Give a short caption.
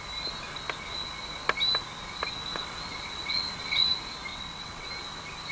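Rainforest ambience of calling insects and small animals: a steady high-pitched drone with short chirps repeating on top of it and scattered sharp clicks.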